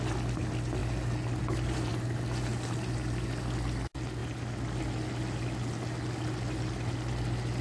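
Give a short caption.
Mutton curry sizzling in its gravy in a cooking pot, with a steady low hum underneath.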